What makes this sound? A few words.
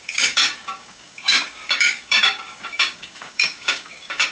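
cutlery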